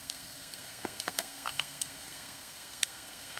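Light clicks and taps of kitchen utensils being handled: a quick cluster of small knocks, then one sharper click about a second later, over a steady background hiss.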